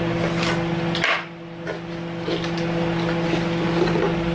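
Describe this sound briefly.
A metal spoon scooping powdered bouillon out of plastic jars and tapping against a glass blender jar.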